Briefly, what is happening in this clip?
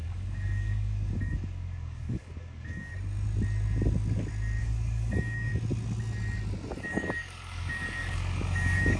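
A vehicle's engine running with a low rumble.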